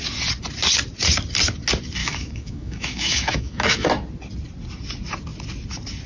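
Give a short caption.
A deck of oracle cards being shuffled by hand.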